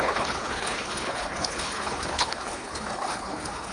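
Light rain falling steadily, with scattered individual drops ticking on surfaces.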